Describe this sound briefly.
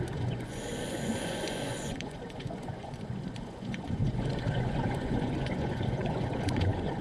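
Scuba diver breathing through a regulator, heard underwater.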